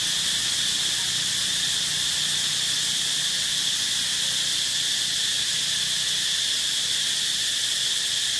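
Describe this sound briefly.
Steady insect chorus: an unbroken high-pitched shrill, with a fainter, lower tone beneath it.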